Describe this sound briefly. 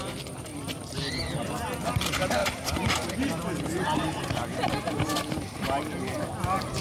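Indistinct shouting and calls from futsal players and onlookers on an outdoor court, with a handful of sharp thuds from the ball being kicked on the asphalt.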